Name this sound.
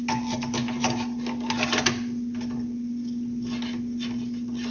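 parts handling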